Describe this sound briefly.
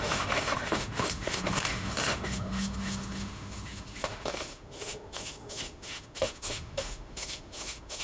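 Stiff-bristled brush scrubbing rusty steel parts in a liquid bath in a stainless steel bowl: rapid, scratchy back-and-forth strokes, with now and then a sharper clink of metal.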